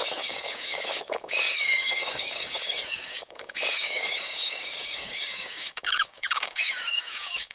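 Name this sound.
circular saw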